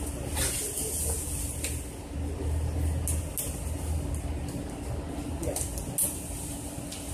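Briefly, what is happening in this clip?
Squirrel gnawing an acorn in the branches overhead.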